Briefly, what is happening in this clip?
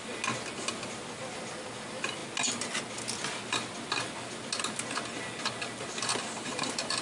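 Scattered small clicks and taps of wires being pushed into an LED controller's screw terminals and a precision screwdriver working the terminal screws.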